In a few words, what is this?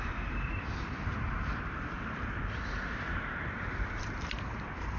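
background noise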